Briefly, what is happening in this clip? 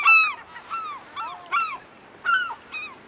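A colony of gulls calling: many short, arched, squawking calls overlapping one another.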